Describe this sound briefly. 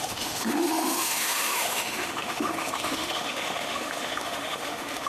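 A spatula stirring and scraping chicken masala in an aluminium pressure cooker pot over high heat.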